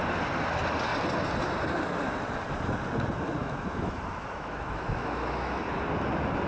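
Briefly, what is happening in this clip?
Wind buffeting the microphone of a camera on a moving recumbent bicycle, over the rumble of passing road traffic.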